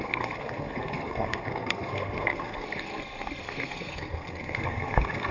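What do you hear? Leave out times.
Underwater sound on a scuba dive, heard through the camera housing: a steady gurgling hiss of the diver's regulator breathing and bubbles.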